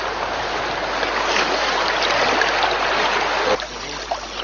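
Rushing whitewater river water, a steady hiss of moving water. About three and a half seconds in it drops suddenly to a quieter water sound.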